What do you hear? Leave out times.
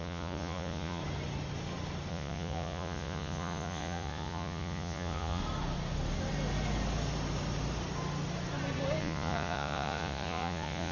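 Busy street crowd chatter with a car passing close by.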